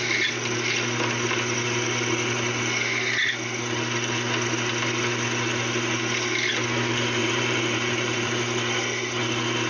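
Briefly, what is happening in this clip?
Taig micro lathe running steadily while a twist drill in the tailstock chuck cuts into spinning 1018 steel rod.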